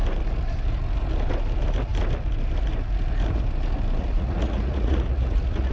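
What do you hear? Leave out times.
Wind buffeting a GoPro's microphone during a bicycle ride, a steady rush heaviest in the low end, with a few brief knocks.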